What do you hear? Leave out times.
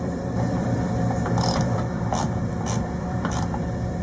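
Nylon cable ties being pulled tight around battery-switch wiring: a series of short ratcheting rasps, over a steady low hum.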